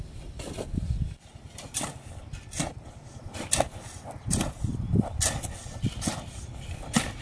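Irregular knocks and clicks, about a dozen spread unevenly, over a low rumble that stops about a second in.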